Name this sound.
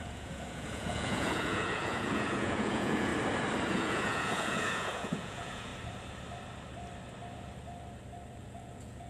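train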